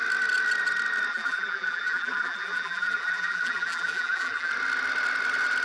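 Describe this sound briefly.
Onboard sound of a BMW R 1200 GS boxer-twin motorcycle riding along: a loud, steady high whistle over the engine and road noise.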